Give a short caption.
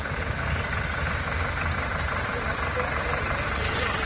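Diesel tractor engines running steadily at idle and low speed, a continuous low hum.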